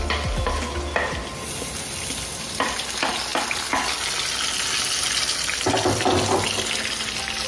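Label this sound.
frying onions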